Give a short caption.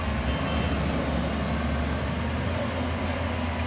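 Heavy diesel engines of a JCB tracked excavator and dump trucks running, the low rumble swelling and easing.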